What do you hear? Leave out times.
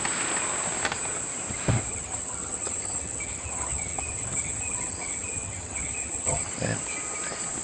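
Steady, high-pitched chorus of insects, with irregular knocks, scrapes and rustles as a leopard wrestles a nyala carcass on a fallen tree.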